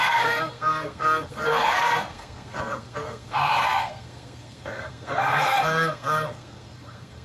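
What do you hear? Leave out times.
Domestic geese honking.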